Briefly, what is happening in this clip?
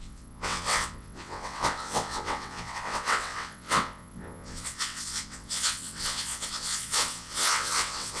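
Foil hockey-card pack wrappers being torn open and crinkled by hand, in several crackly bursts with small clicks and handling noises between them.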